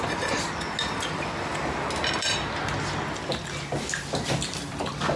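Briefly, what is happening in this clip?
Scattered light clinks and taps of dishes and cutlery at a meal table.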